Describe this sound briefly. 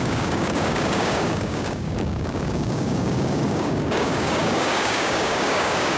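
Loud, steady rush of wind blasting the microphone of a skydiver's camera at the open door of a jump aircraft and in freefall.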